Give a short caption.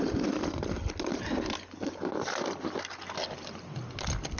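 Close handling noise: a jacket sleeve and gloved hands rustling, with many sharp clicks and crackles, as a minnow lure is handled right at the camera.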